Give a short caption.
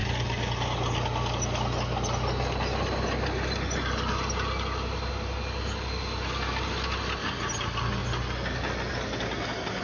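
Diesel engines of heavy earthmoving machines working soil, running steadily under a broad mechanical clatter.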